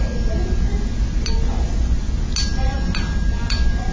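A struck tuning fork ringing with one steady tone, its vibrating tines touching a hanging styrofoam ball. About four light ticks come as the ball is knocked against the prongs.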